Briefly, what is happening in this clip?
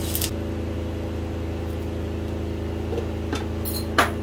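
Short bursts of hissing from TIG welding on a cast clutch pulley over a steady low hum.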